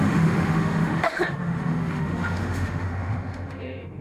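Komatsu PC400-8 excavator's diesel engine running hard with a dense hydraulic roar, heard from inside the cab as the machine works under load. The roar eases about a second in and tapers off toward the end.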